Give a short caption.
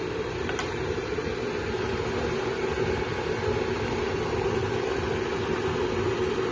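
Wooden spoon knocking against the side of a pot while stirring.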